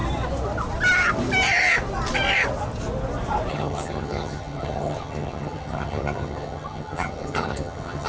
Trabalho Realizado para a disciplina de Sonorização I- Marina Mapurunga- UFRB
Liz Riscado